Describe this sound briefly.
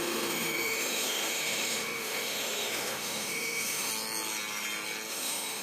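Woodshop power machines working hardwood boards in turn.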